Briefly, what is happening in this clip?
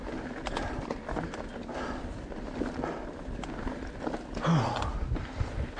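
Mountain bike riding down a loose, rocky dirt trail: the tyres crunch over gravel and the bike rattles over bumps.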